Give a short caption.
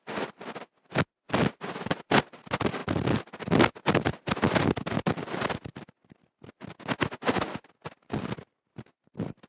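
Harsh, noisy sound cutting in and out in short stretches at a speech-like pace, with dead silences between them: a badly distorted voice recording in which no words come through.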